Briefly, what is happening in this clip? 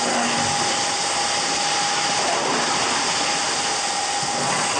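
A large rotating konpeito pan running, with a steady rushing hiss of sugar grains tumbling in it over a steady machine hum. A metal scoop scrapes through the grains a few times.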